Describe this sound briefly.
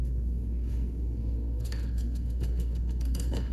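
Steady low room hum throughout.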